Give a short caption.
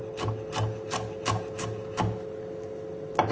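Chef's knife roughly chopping garlic cloves on a wooden chopping board.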